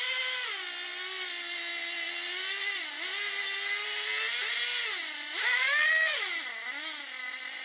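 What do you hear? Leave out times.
Traxxas Jato 3.3's small two-stroke nitro engine, running on 40% nitromethane fuel, revving in repeated throttle blips while the truck is held in place.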